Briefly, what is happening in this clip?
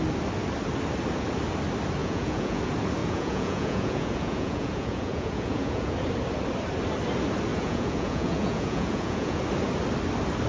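Whitewater of the Partnach river rushing through a narrow rock gorge: a steady, loud hiss of water.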